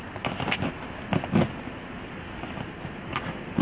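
A series of short, sharp taps and knocks as a hand handles the hard plastic side trim panel in an SUV's cargo area, irregularly spaced with a pause in the middle.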